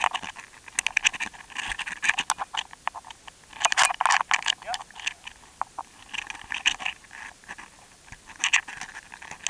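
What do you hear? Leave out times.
Indistinct voices with clicks, knocks and scrapes of dive gear being handled on a small aluminium boat.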